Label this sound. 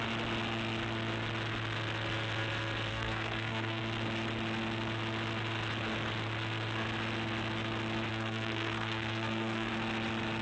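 model airplane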